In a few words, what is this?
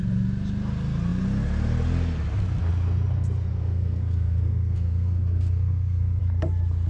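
motor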